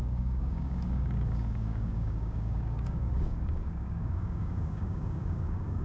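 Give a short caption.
Car driving, heard from inside the cabin: a steady low rumble of engine and road noise.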